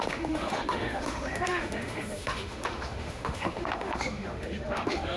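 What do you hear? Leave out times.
Pickleball paddles striking balls.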